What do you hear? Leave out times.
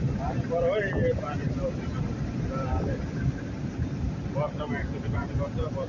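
Steady low engine and road rumble inside a moving truck's cab.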